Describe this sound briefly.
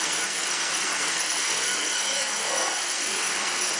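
Stick vacuum cleaner running steadily: a loud, even rushing hiss with a constant high whine from its motor.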